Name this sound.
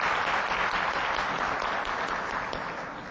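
applause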